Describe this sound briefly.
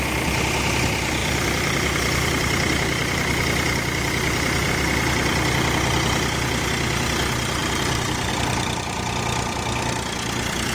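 Tractor-driven Jangeer thresher running at threshing speed, powered by an Eicher tractor's diesel engine: a steady mechanical drone under a constant engine hum as crop is fed through and chaff is blown out.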